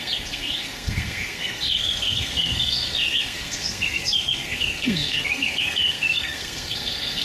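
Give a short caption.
Songbirds singing.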